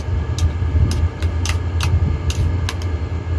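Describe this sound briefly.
Steady low hum of a room air conditioner.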